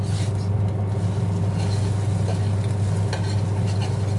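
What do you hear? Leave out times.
Beaten eggs sizzling in hot oil in a wok while a spatula stirs and scrapes them against the pan.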